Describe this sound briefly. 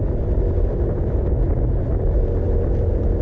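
Motorcycle engine running at a steady cruise, with wind and road noise, heard through the bike-mounted camera.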